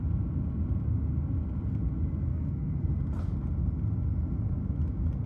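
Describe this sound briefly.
Boeing 737-900ER's CFM56 jet engines and rolling airframe heard inside the cabin as a steady low rumble while the airliner moves onto and along the runway.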